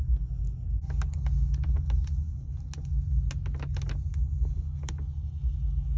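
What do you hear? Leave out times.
Thin protective plastic film being peeled off the face of an LED vanity mirror: scattered small crackles and crinkles.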